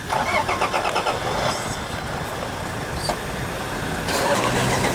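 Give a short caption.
Safari vehicle's engine idling, a steady low hum.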